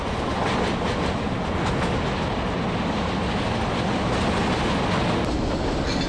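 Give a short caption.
Kangra Valley Railway 2 ft 6 in narrow-gauge passenger train running along the line, heard from an open coach window: a steady rumble of wheels on rail with clickety-clack over the rail joints.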